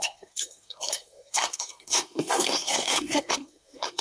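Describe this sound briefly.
Close-miked eating of fried rice and fried fish by hand: wet chewing and lip-smacking clicks, with a few louder crunchy bursts.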